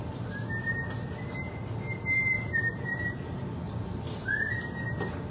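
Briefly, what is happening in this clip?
A person whistling a short tune in two phrases.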